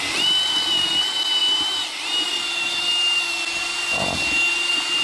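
Powerful drill with a stirring paddle bit running steadily, mixing thinset mortar with water: a high, even motor whine that dips slightly about two seconds in.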